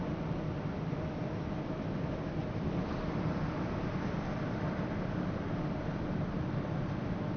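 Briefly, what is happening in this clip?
Inside a city bus cruising on a highway: a steady drone of the engine and road noise from the tyres.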